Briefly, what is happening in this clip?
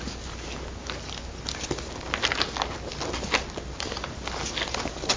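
A puppy scrabbling about and mouthing a plush toy.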